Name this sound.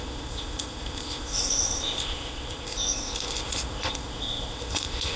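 oil filter cap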